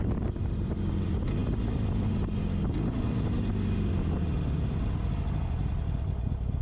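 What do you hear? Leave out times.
Harley-Davidson Iron 883 V-twin engine running with wind noise as the motorcycle slows to pull over, its pitch falling steadily.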